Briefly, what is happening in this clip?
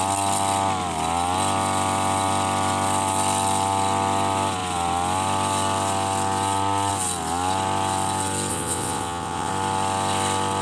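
Backpack brush cutter's engine running at high speed.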